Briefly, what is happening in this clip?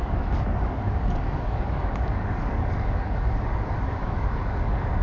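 Outdoor city ambience: a steady low rumble and hiss of distant road traffic.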